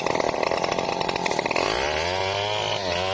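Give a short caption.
Large Stihl two-stroke chainsaw cutting through a log.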